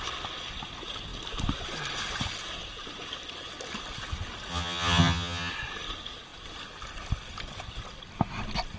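Small waves washing and splashing over wet jetty rocks at the waterline, with a few short knocks and thumps, the strongest about halfway through.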